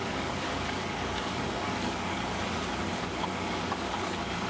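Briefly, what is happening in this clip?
Volumetric concrete mixer truck running steadily, its engine and mixing auger working as fresh concrete discharges down the chute.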